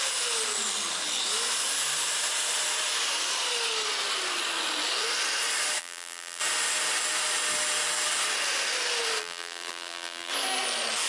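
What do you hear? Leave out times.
Electric angle grinder grinding down steel welds. Its motor pitch dips and recovers several times as the disc is pressed into the metal.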